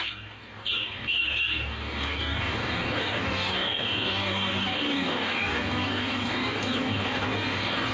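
Road traffic running steadily, with a few short vehicle-horn toots in the first two seconds.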